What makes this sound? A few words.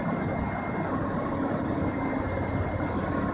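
diesel engine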